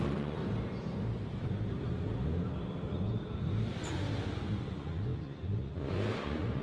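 A performance car's engine running loudly with a low, uneven pulse about twice a second, and short surges of revs right at the start and again about five and a half seconds in.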